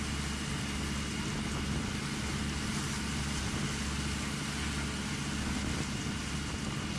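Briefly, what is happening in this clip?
A boat's engine running steadily, a constant low drone that does not change.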